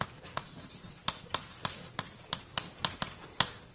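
Chalk tapping and scraping on a blackboard as words are written by hand: faint, short, sharp ticks at about three a second.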